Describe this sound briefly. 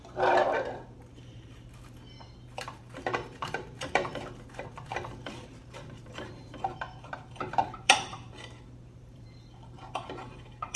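A table knife cutting through a Reuben sandwich on a ceramic plate.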